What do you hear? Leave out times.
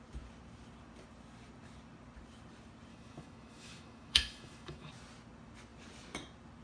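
Sharp knocks of a wooden rolling pin against a plastic cutting board while dough is rolled out.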